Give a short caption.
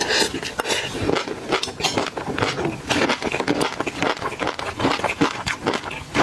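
Close-miked chewing of tobiko (flying fish roe) with peanuts and garlic in sauce: a dense, continuous run of small crackles, pops and crunches.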